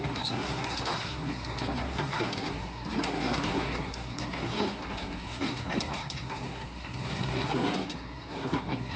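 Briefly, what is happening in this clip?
Tracked excavator's diesel engine running under hydraulic load while its demolition crusher shears bite into and break up an arched masonry drainage channel, with irregular cracking and crunching of the broken masonry over the steady engine drone.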